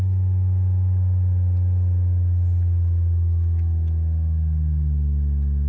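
Toyota Yaris (Vios) engine idling, heard from inside the cabin, a steady low hum whose pitch slowly sinks over several seconds as the idle settles after starting.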